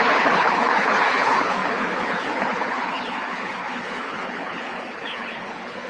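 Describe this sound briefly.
A steady rushing noise that fades gradually.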